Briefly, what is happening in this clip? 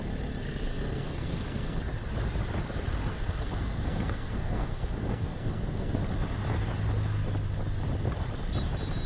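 Loud, steady wind roar buffeting the action camera's microphone on a road bike ridden at speed into a strong headwind.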